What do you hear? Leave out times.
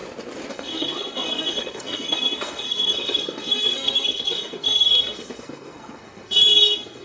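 Street background noise.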